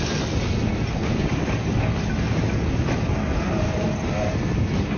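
Hyundai crawler excavator's diesel engine running steadily as its bucket digs and pushes through a heap of crushed stone, the stones clattering and grinding.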